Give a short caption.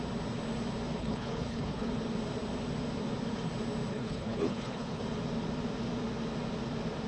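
Steady fan-like machine hum and hiss with a low drone and a faint high whine, unchanging throughout.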